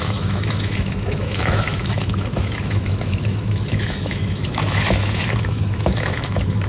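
Silicone spatula stirring spaghetti through thick, simmering tomato sauce in a skillet: wet, sticky stirring with small scattered clicks, over a steady low hum.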